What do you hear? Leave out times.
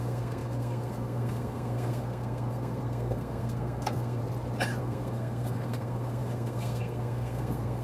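High-speed rail station platform ambience: a steady low hum under a faint background wash, with indistinct voices and a few scattered clicks.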